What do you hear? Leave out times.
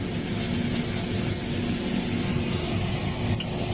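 Fish pieces frying in hot oil in a cast iron skillet, a steady sizzle, with a low steady hum underneath.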